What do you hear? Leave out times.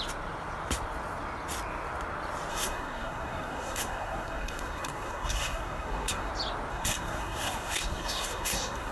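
A shovel digging and scraping in dry garden soil.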